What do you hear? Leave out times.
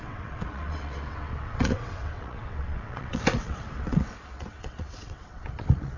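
A few soft, separate clicks and knocks over a low steady hum.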